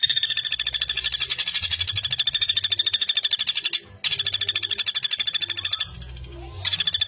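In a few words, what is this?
woodpecker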